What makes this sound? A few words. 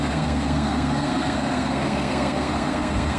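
vehicle engine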